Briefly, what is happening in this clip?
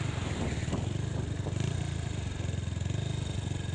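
Motorcycle engine running steadily, from a Yamaha Mio scooter fitted with a Honda Megapro engine.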